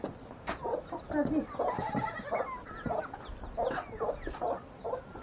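Chickens clucking in short, repeated calls.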